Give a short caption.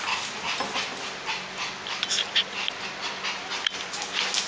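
Dogs barking in bursts while playing rough.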